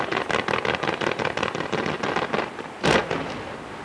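Fireworks firing: a dense crackle of many rapid small pops, then a louder bang about three seconds in and another sharp bang near the end.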